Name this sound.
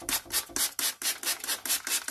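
scrubbing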